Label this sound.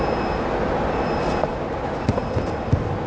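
machine hum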